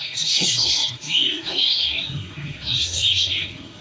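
Small birds chirping over and over in short bursts of high notes, with a low hum underneath in the second half.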